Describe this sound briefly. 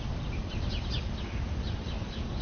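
Birds chirping.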